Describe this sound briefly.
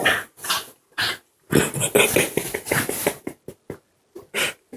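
Small dogs play-fighting.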